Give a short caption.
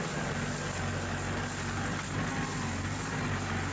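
New Holland tractor's diesel engine running at a steady note as it drives past pulling a trailer.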